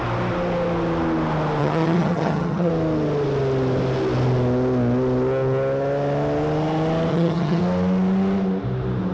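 Dodge Charger SE AWD's 3.6-litre V6, with a Flowmaster Super 44 muffler and its resonators cut off, driving past with a loud exhaust note. The pitch sinks in the middle, then climbs again as it accelerates away.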